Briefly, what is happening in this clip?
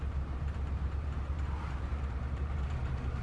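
Steady low rumble of road vehicles driving, with engine and tyre noise, heard while following a loaded flatbed truck on the road.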